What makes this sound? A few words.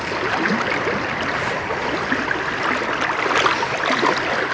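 river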